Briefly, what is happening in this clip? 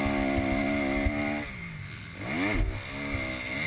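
Motocross bike's engine revving hard, its pitch climbing and dropping back again and again as the rider accelerates and backs off around the dirt track.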